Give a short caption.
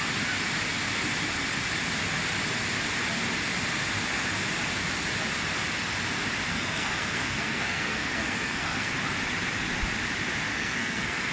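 Steady, even rush of flowing water from a rocky mountain stream.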